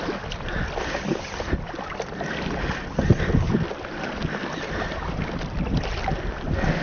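Wind rumbling on the microphone over water sloshing around a kayak on a choppy sea, with a few low knocks a little over three seconds in.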